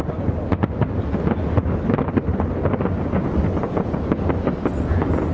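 Fireworks going off in rapid succession: a string of sharp bangs and crackles over a steady low rumble.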